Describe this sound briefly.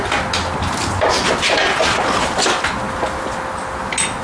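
Irregular metallic clinks and knocks of a hand tool against metal engine and gearbox parts, in small clusters, over a faint steady hum.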